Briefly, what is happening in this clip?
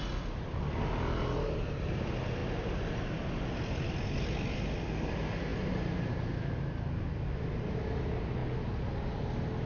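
Steady road traffic noise of cars and other motor vehicles, heard from a bicycle riding among them.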